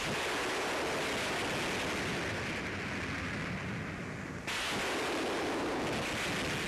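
Loud, continuous noise of weapon fire and shell bursts on an old film sound track, likely for a 4.2-inch recoilless mortar being fired. The noise is cut off abruptly a little past halfway and an equally loud stretch of the same kind starts at once.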